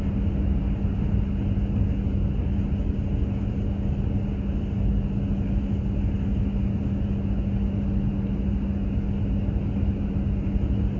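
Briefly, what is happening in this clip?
Steady low rumble and drone of a container ship under way, its machinery giving a constant low hum.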